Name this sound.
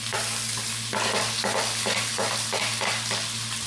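frying food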